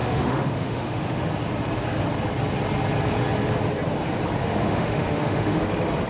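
Engines of a classic Chevelle and a T-bucket hot rod running as the cars roll slowly past in a parade, a steady low engine sound with no revving.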